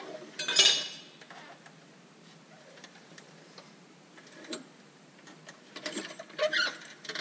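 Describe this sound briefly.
Irregular metal clinks, knocks and scrapes as a backhoe's main hydraulic pump is worked loose and pulled out on a jack.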